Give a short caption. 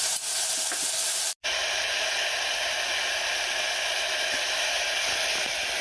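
Diced bacon and carrots sizzling in a Trangia pan as the bacon crisps and lets out its fat, with a wooden spoon stirring and scraping through them.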